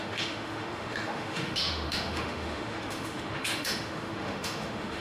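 Close-up eating sounds of two people eating mutton curry and chitau pitha (rice pancakes) by hand: wet chewing and mouth smacks, coming as irregular short clicks several times a second.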